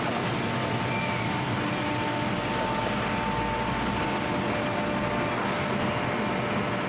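Steady machinery running noise with a faint high whine held over it.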